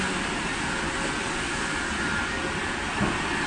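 Steady, even background noise, a hiss with a faint steady hum, between stretches of talk; a small soft knock about three seconds in.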